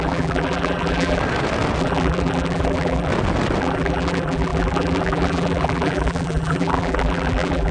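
Open dune buggy driving across sand dunes: its engine runs with a steady low rumble under heavy wind buffeting the microphone.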